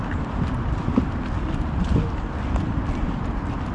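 Footsteps of someone walking across grassy ground, over a steady low rumble.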